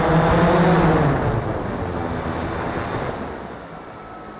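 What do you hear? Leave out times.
3DR Iris+ quadcopter's electric motors and 10-inch (1045) propellers spinning up.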